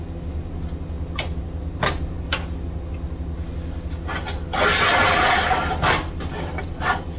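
A spatula scraping and tapping in a nonstick skillet as a block of cream cheese is pushed into a sauce. A few light clicks come first, then about a second of scraping about four and a half seconds in, ending in a sharp knock, all over a steady low hum.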